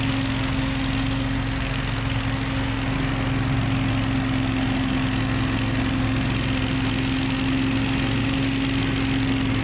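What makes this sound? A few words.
leaf blower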